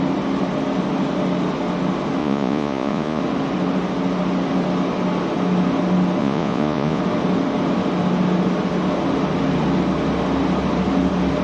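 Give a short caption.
Taiwan Railway R40 diesel locomotive drawing a passenger train along an underground station platform: a steady engine drone and rail noise echoing under the station roof.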